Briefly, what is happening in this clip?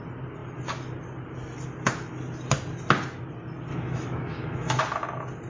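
Handling sounds as a DJI Osmo Pocket is pressed into the foam insert of a hard-shell carrying case: five sharp clicks and knocks, the last with a short ring. A steady low hum runs underneath.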